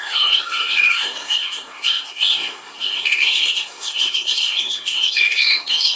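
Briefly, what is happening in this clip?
Canary singing.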